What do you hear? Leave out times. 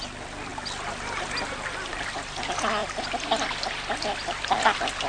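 Spectacled eiders calling with rising-and-falling calls.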